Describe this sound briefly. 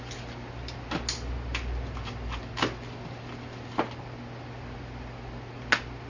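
Scattered clicks and knocks of small metal parts and hand tools being handled on a workbench.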